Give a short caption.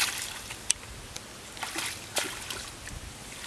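A hooked catfish thrashing and splashing in shallow muddy water as it is hauled out, in several bursts of splashing.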